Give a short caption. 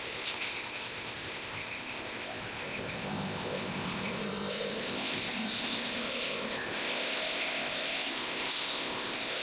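Ajax 4000 self-loading concrete mixer's diesel engine running.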